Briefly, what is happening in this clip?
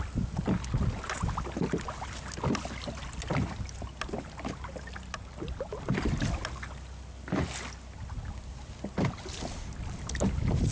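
Scattered knocks and clicks of fishing gear and bait being handled aboard a small open fishing boat, over a steady low rumble of wind on the microphone.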